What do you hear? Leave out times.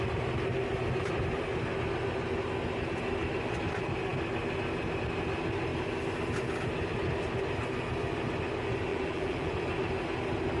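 John Deere 6830 Premium tractor's six-cylinder diesel engine running steadily, heard from inside the closed cab, with a few sharp knocks from the cab.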